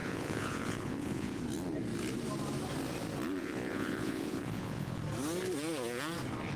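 Motocross bike engines revving hard on the track, the pitch rising and falling again and again as the riders throttle through jumps and corners.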